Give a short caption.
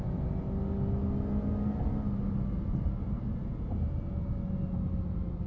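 Honda HR-V Sport AWD on the move: low road rumble.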